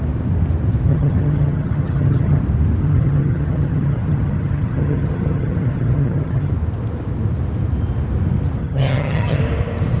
new highway tunnel, Istanbul
new highway tunnel that runs several km long. Muharrem convinced the guard to let us walk in 100m